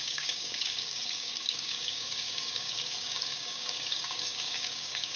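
Sliced onions frying in hot ghee in a large pot: a steady sizzle with many fine crackling spits.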